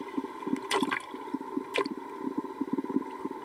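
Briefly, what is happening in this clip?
Water gurgling and lapping around a camera at the waterline, over a steady hum.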